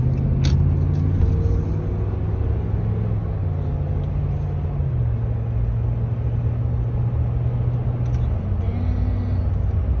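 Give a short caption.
Car engine and road noise heard from inside the cabin as the car pulls away and drives.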